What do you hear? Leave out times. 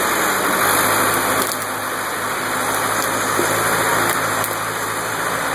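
Ford 655A backhoe's engine idling steadily under the even rush of creek water, with a few light clicks.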